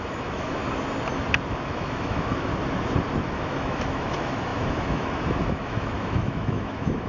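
Steady distant city traffic noise, with one faint click about a second in.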